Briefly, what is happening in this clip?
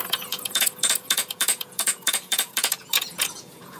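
Steel wood chisel being driven into a timber beam to chop out a mortise.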